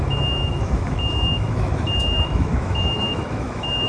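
Heavy-haulage truck and rail trailer carrying a train coach, moving slowly with a low engine rumble while a warning beeper sounds a single high beep just over once a second.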